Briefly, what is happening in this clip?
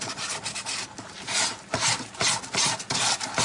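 Sanding block rubbed in quick back-and-forth strokes over a painted surface, in runs broken by short pauses: distressing the light top coat to bring the dark paint beneath back through.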